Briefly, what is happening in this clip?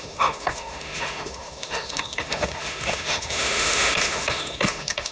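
Puppies scuffling and playing on paving stones: irregular clicks and taps of claws and paws, with spells of rustling.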